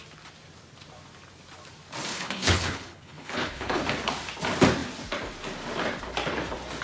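Handling noise as a box is set down and things are rummaged for low at the side: a sudden thump about two and a half seconds in, then a run of irregular rustles and knocks.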